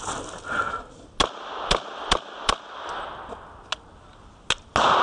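Glock 35 pistol in .40 S&W firing at close range: four quick shots about one and a half seconds in, then more, more widely spaced shots.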